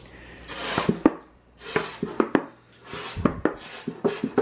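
Hand-held plastic trigger spray bottle being sprayed at a tile floor: two short hissing sprays, about a second in and about three seconds in, among sharp clicks and knocks.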